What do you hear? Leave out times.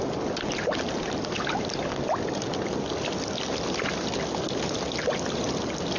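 Water trickling and lapping at the edge of thawing ice, with scattered small wet clicks and plops from a grizzly bear feeding on a fish in the water.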